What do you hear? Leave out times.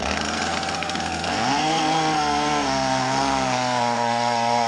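Two-stroke petrol chainsaw cutting through a log at full throttle.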